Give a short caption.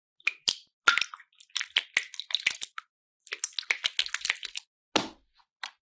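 Slime being squeezed and stretched by hand, making clusters of sticky pops and crackles that come in bursts with short silent gaps between them.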